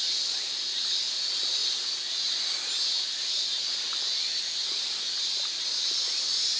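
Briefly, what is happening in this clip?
Steady high-pitched insect chorus over open water.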